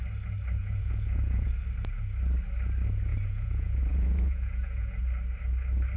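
Citroën Saxo VTS N2 rally car's 1.6-litre 16-valve four-cylinder engine running while stationary at the stage start, heard loud from inside the cabin as a steady deep rumble.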